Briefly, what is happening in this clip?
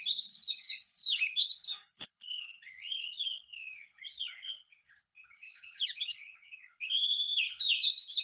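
Caged oriental magpie-robin singing: a long run of varied whistled and chirped phrases with quick up-and-down slurs, broken by short pauses.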